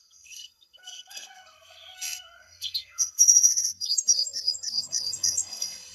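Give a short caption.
Jongkangan birds calling, a wild one beside a caged one: several fast runs of high, repeated down-slurred chirps, with lower whistled notes between them.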